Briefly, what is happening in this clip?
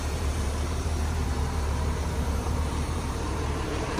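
Engine of a 2017 Crane Carrier LET2 rear-loader garbage truck idling with a steady low hum.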